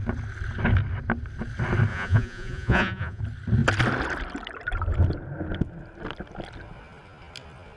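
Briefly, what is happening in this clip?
Choppy sea waves sloshing and splashing against a camera housing at the surface, with water slapping the breakwater wall.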